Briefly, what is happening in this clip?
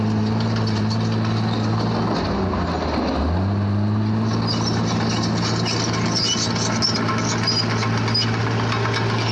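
D31P bulldozer's diesel engine running steadily and loudly.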